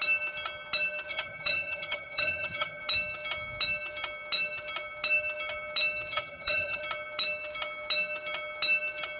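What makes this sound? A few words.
crossing bell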